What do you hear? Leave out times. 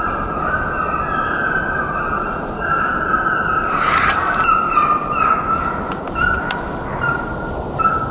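A pack of deer hounds baying continuously as they run a deer, many voices overlapping into a wavering chorus.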